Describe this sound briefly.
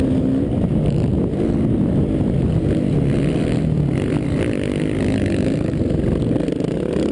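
Motocross bike engine racing hard on a dirt track, heard from the rider's helmet camera, its pitch rising and falling over and over as the throttle opens and closes through turns and gear changes.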